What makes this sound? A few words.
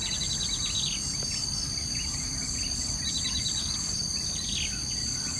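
insects and bird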